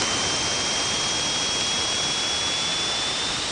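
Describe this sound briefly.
Spacecraft radio and plasma wave data from Saturn, converted to sound: a steady rushing hiss with a faint whistling tone gliding slowly upward.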